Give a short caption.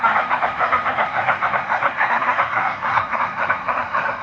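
Steam-locomotive sound from a Wheeltappers LMS Beyer-Garratt sound file on an ESU LokSound 5 decoder, played through the model's small speaker: steady, rapid chuffing with hiss. It fades gradually as the model runs away.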